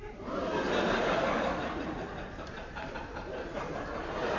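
Theatre audience laughing: the laughter builds about half a second in, eases a little, then swells again near the end.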